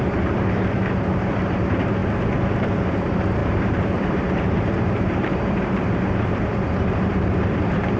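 Paper mill machinery running, a steady mechanical rumble with a low hum.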